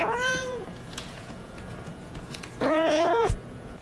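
A cat meowing twice: a short meow that rises and falls in pitch near the start, then a louder, longer meow about three seconds in.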